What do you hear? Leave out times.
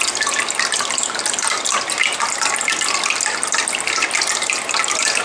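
A thin stream of water falling into a shallow ceramic water bowl: a steady trickle and splash of many small drips on the water surface.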